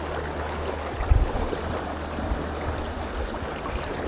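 Shallow creek water running over a rocky riffle, a steady rushing, with a brief low thump about a second in.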